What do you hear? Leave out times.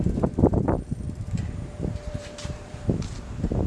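A child's small bicycle rolling over tiled paving, with a continuous uneven rumble of wind on the microphone and many scattered clicks and knocks. A faint steady whine comes and goes.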